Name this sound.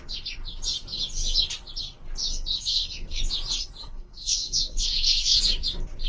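sparrow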